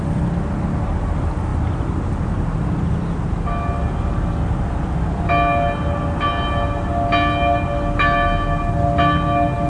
Rte du Port, Bourdeau, France - Cloche de Bourdeau
Sonnerie de la cloche de la chapelle de Bourdeau à midi. Beaucoup de bruit de circulation automobile.
19 July 2020, 12:00